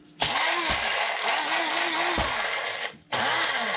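Small electric blender grinding corn flakes into powder, its motor pitch rising and falling as the flakes churn. It starts about half a second in, stops for a moment just after three seconds, and starts again.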